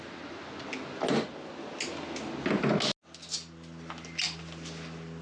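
Sharp clicks and clacks of a hand-held wire crimper being worked on wiring, with the loudest snap about a second in and a quick cluster of snaps around two and a half seconds in. A steady low hum runs underneath.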